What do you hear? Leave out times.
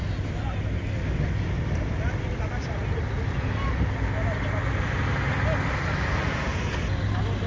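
Busy ferry quayside.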